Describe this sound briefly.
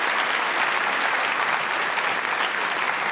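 Audience applauding.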